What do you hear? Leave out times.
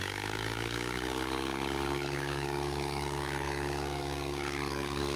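Diesel engines of an Eicher 557 and a Sonalika 750 tractor pulling against each other under full load in a tug-of-war.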